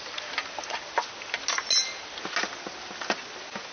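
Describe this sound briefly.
Scattered clicks, taps and clinks of hands working food in stainless steel trays.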